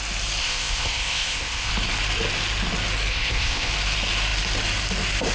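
Chicken pieces sizzling in hot mustard oil in a granite-coated wok as they are stirred with a wooden spoon: a steady frying hiss with a few light knocks of the spoon against the pan, the sharpest near the end.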